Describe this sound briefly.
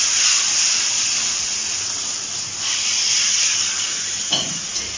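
Water drops on a flat griddle tawa sizzling as it heats over a gas flame: a steady high hiss that starts suddenly and slowly dies away.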